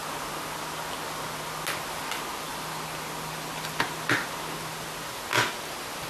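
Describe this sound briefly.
Small screwdriver and tiny screws clicking and tapping against a MacBook Pro's metal chassis as the fan screws are driven back in.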